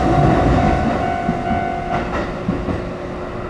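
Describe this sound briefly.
Kotoden 1080 series electric train (ex-Keikyu 1000) pulling away: a steady whine over rumbling running gear, with a few sharp clacks of wheels over rail joints, fading steadily as the train draws off.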